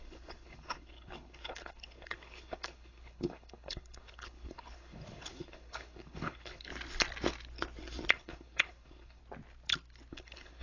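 Close-miked chewing of crunchy pizza crust: irregular crunches and wet mouth clicks, with a few sharper clicks near the end as a drink is sipped from a glass.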